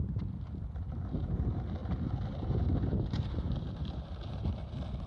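Wind buffeting the microphone: an uneven low rumble that swells a little around two and a half seconds in.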